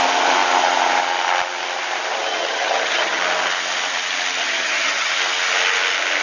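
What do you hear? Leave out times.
Airbus Helicopters H225M military helicopter lifting off a ship's flight deck: the steady roar of its twin turboshaft engines and main rotor, with a thin high turbine whine running through it.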